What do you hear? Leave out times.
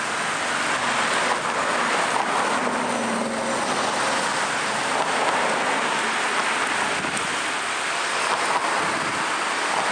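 Road traffic passing close by: tyre and engine noise swelling and easing as cars drive past.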